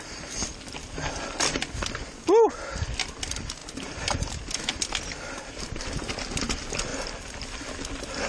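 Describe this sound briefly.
Mountain bike clattering over a rocky trail: a steady run of knocks and rattles from the bike.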